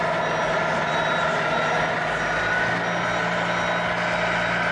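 Sound modules of large-scale RC model trucks playing a diesel truck engine running steadily, with reversing beeps.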